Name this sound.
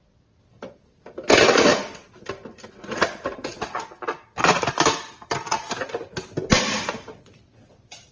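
metal tin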